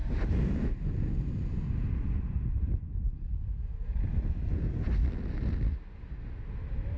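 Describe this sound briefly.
Wind rushing over a paraglider pilot's GoPro microphone in flight: a loud, low rumble that rises and falls in gusts.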